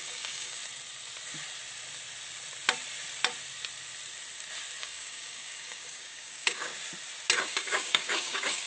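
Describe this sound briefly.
Egg and fresh alamang (tiny shrimp) omelette frying in oil in a pan, a steady sizzle throughout.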